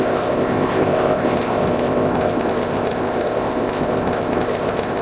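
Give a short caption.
Strong hurricane wind and rain blowing steadily.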